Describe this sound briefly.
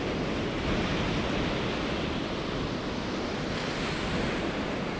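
Ocean surf breaking and washing up a sandy beach, a steady rushing with slight swells as waves break, mixed with low wind rumble buffeting the microphone.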